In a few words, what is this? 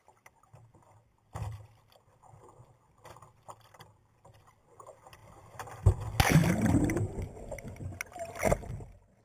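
boat water splash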